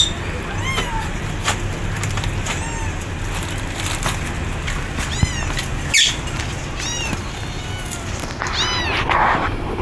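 Kittens mewing over and over, short high-pitched calls about once a second, with two sharper, louder cries, one just after the start and one about six seconds in.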